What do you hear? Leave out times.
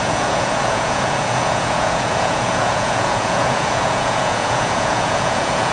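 Heat gun with a reflector nozzle switched on and blowing steadily, shrinking a heat-shrink environmental splice sleeve over a crimped wire splice.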